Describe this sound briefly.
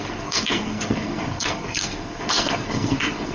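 Close-up wet eating sounds of hand-eaten soup and pounded yam: squelchy lip smacks, slurps and finger-sucking.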